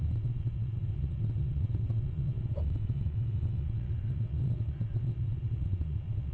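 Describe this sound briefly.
Steady low rumble of wind buffeting an outdoor nest camera's microphone.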